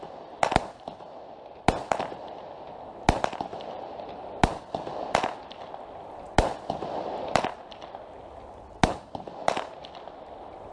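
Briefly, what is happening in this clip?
Weco Poison 16-shot consumer fireworks battery firing.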